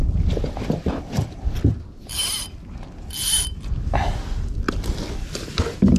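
Spinning fishing reel cranked in two short whirring bursts, with scattered knocks from handling the rod and landing net as a fish is landed in a kayak.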